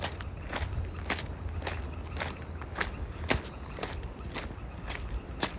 Sound effects > Human sounds and actions
Walking through the forest
naturaleza, walking, walk